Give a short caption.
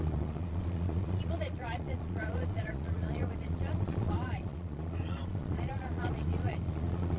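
Steady low road rumble inside a van's cabin while driving on a gravel road: tyres on loose gravel and the engine's drone.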